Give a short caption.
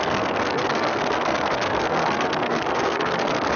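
Motorboats at planing speed, a Sea Ray 40 express cruiser among them: a steady rush of engine and water noise, with wind buffeting the microphone.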